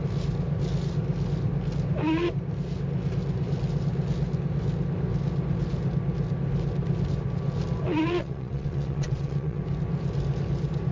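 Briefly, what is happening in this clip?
Car cabin while driving in the rain: a steady drone of engine and tyres.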